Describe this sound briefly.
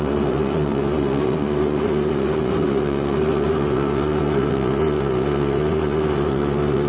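Two-wheeler engine running steadily at cruising speed.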